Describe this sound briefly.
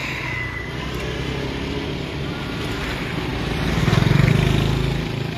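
A motorbike passes close by on the road.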